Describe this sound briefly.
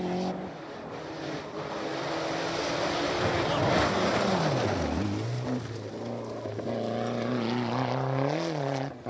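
Rally cars passing one after another on a gravel stage, their engines revving hard and dropping in pitch at each gear change, with gravel spraying from the tyres.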